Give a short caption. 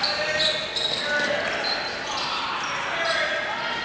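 Basketball dribbled on a hardwood gym floor during game play, amid a murmur of crowd and player voices with shouts, all echoing in a large gym.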